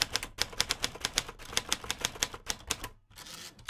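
Rapid typing, keys clacking at about six strokes a second for three seconds, then a short hiss and a last click near the end.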